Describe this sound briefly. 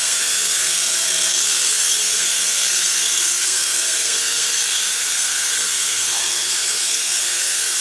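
Two-channel radio-controlled toy helicopter in flight, its small electric motors and rotors giving a steady whirring hiss.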